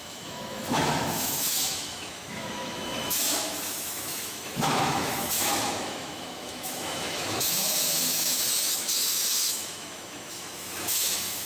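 Forge-shop working sound around an electric screw forging press: loud hissing blasts recur every two seconds or so, one held for over a second near the middle, with heavy knocks among them.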